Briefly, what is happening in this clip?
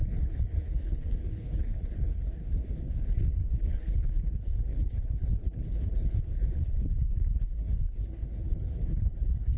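Wind buffeting the microphone of a camera carried on a moving vehicle: a loud, steady low rumble with the vehicle's running noise underneath.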